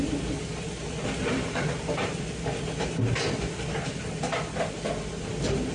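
Kitchen handling noise: a series of separate knocks and clicks from containers and utensils being handled while food is dished up, the loudest about three seconds in, over a steady low hum.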